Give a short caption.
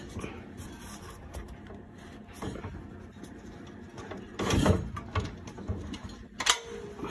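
Steel motor mounting plate and engine being shifted and lined up on a go-kart's steel frame.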